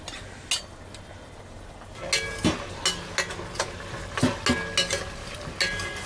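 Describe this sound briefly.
Steel ladle stirring and scraping a thick masala paste in a stainless steel kadhai.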